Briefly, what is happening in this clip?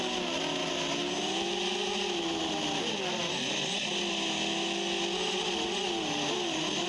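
Quadcopter's four SunnySky A2212 980KV brushless motors spinning 10-inch propellers, heard from on board: a steady motor hum that holds one pitch.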